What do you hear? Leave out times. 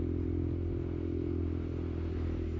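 Motorcycle engine running under way.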